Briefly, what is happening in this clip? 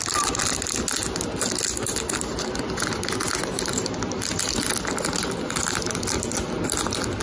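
Trading-card pack wrappers being torn open and crinkled by hand: a dense run of sharp crackles and rips with a few brief lulls.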